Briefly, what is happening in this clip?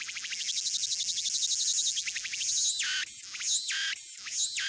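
A cicada singing close by.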